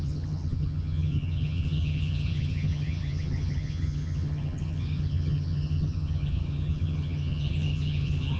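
Birds singing, repeated chirps and trills, over a steady low rumble.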